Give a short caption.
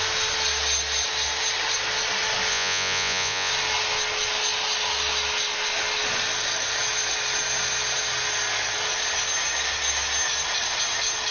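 High-speed die grinder porting an aluminium cylinder head: a steady high whine over a grinding hiss.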